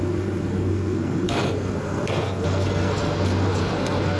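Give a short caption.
Cleaver chopping a raw goose on a thick wooden chopping block: sharp single blows at irregular intervals, about nine in all, over a steady low hum.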